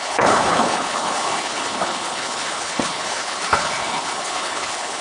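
Distant fireworks shells bursting. A sharp bang about half a second in trails off in an echo, then three fainter pops follow at roughly one-second intervals.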